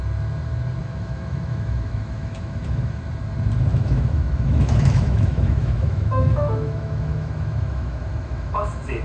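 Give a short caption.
Cabin sound of a Mercedes-Benz Citaro C2 G articulated city bus: low engine rumble with a steady whine while it stands waiting.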